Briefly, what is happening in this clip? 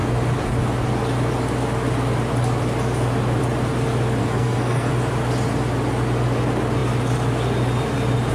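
Steady low hum throughout.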